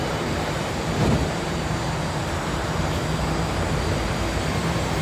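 BART Fleet of the Future train's doors shut with a sharp clack near the start, and the train's electric propulsion hums steadily as it starts to pull out of the station.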